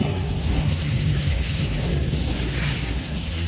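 Chalkboard duster rubbing in repeated strokes across a blackboard, wiping off chalk writing; faint, over a steady low hum.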